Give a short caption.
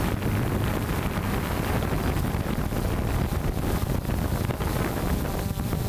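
Hexacopter's electric motors and propellers running steadily during a descent, heard through a camera mounted on the craft, with wind buffeting the microphone.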